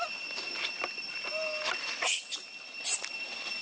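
Young long-tailed macaques giving short squeaky calls that slide in pitch, with two brief harsh high-pitched bursts about two and three seconds in, over a steady high drone.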